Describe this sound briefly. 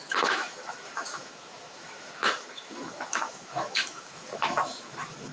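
Close-up eating sounds.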